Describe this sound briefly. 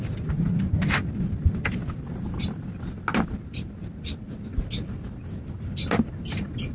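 Faber-Castell colored pencil scratching and tapping on paper in short, faint strokes.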